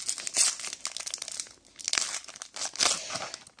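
Foil wrapper of a Pokémon trading-card booster pack crinkling as it is handled and torn open by hand. The crackle comes in two stretches with a short pause about two seconds in.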